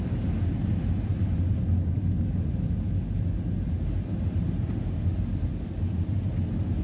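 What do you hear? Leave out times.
Steady low rumble of a car driving on a wet road, heard from inside the cabin.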